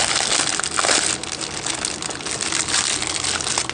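Clear plastic wrapping crinkling and crackling in irregular rustles as it is pulled and peeled off a power-tool battery pack by hand.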